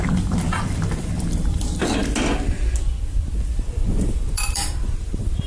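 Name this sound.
ladle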